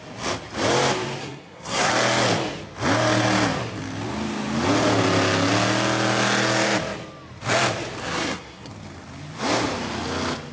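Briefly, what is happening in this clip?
Monster truck engine revving hard: quick bursts of sharp throttle blips alternate with longer stretches of high revs that rise and fall in pitch.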